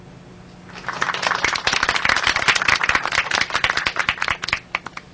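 A group of people applauding: the clapping starts about half a second in, builds quickly, then thins out and stops shortly before the end.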